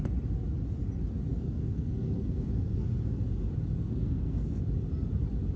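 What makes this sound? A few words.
airplane cabin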